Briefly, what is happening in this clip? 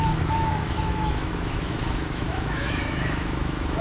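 Tomcat meowing faintly a few times in short calls.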